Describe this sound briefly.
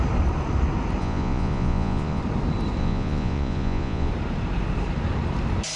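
Fire engines running at a fire scene: a steady low rumble.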